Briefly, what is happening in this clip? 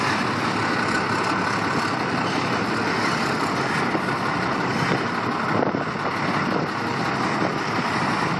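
Semi tractor's diesel engine running steadily at low speed while the tractor-trailer reverses slowly.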